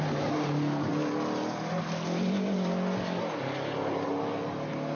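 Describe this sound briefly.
Renault 5 GT Turbo and Renault Clio rally cars driven hard on a tarmac stage, engines revving high.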